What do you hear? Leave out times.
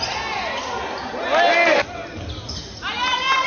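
Basketball game on an indoor court: a ball bouncing, sneakers squeaking briefly and repeatedly on the floor, and players' voices, all echoing in a large hall.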